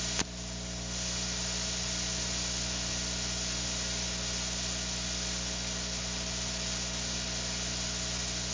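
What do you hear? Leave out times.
Steady hiss with a low electrical hum from an old analogue home-video recording.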